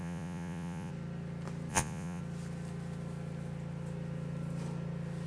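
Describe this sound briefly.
Steady low mechanical hum at an even pitch.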